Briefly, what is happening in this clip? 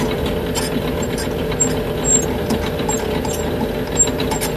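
Metal lathe running with a steady hum while a boring bar cuts the bolt nose recess in a Remington 700 receiver's steel tenon.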